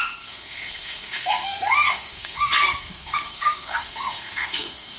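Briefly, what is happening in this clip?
Small terrier-type dog yipping and whining excitedly in many short high-pitched calls, often two at a time, as it goes after a lawn sprinkler's spray.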